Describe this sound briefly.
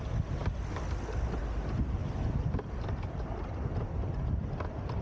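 12¼-inch gauge miniature steam train running, a low rumble with scattered clicks from the wheels on the track.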